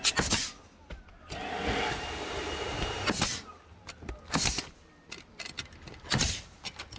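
Pneumatic roofing nail gun firing nails through asphalt shingles: four sharp shots spaced a second or more apart, with a stretch of rushing hiss between the first two.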